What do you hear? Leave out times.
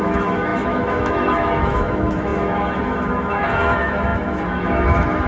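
Church bells ringing, several bells pealing together with long overlapping ringing tones.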